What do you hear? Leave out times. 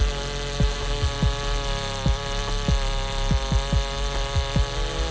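Gas chainsaw with a long bar running steadily under load while ripping a large log along the grain.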